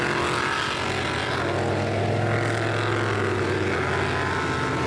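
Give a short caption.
Lifted mud-bogging truck's engine idling.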